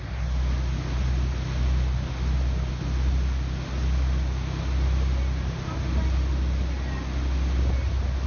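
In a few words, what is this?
boat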